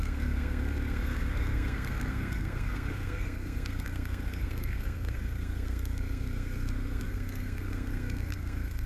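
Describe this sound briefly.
Tracked Yamaha Rhino 700 side-by-side running steadily under way through deep snow, its engine and drivetrain making a continuous drone.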